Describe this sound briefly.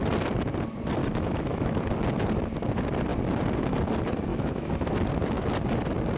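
Running noise of an EMU local train heard from its open doorway while under way, with wind buffeting the microphone.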